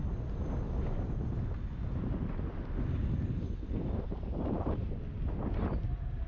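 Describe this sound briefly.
Wind buffeting the camera microphone with a loud, low rumble.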